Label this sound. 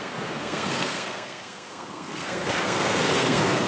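ocean waves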